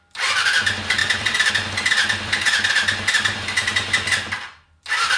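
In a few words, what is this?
motorcycle engine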